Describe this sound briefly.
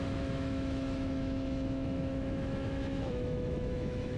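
BMW S1000RR inline-four running at steady highway cruising speed, under heavy wind rush on the microphone. The engine note holds one pitch.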